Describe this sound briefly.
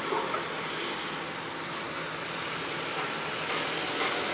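Construction-site din.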